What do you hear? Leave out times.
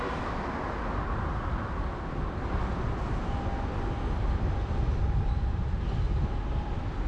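Steady city traffic noise from the road alongside, a low rumble of passing vehicles.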